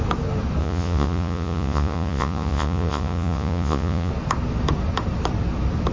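Inside a standing city bus: its engine idling with a steady low rumble, with irregular sharp clicks and ticks every half second or so.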